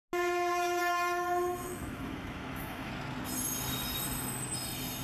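Indian Railways electric locomotive sounding one long steady horn blast, lasting about a second and a half, then the locomotive and its passenger coaches rumbling past on the rails.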